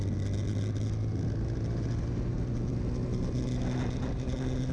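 Motorcycle engine running steadily at road speed over a constant rush of wind noise; the engine note rises slightly about three and a half seconds in.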